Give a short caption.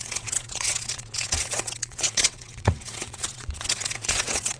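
Foil wrappers of Topps Chrome jumbo baseball-card packs crinkling and tearing as they are ripped open by hand, over a steady low hum.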